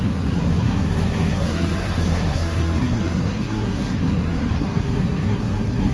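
Steady low hum of an idling vehicle engine over street noise.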